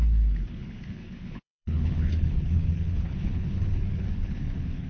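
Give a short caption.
A car driving along a road, heard from inside: a steady low rumble of engine and tyres.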